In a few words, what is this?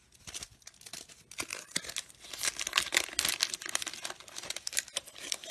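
card pack wrapper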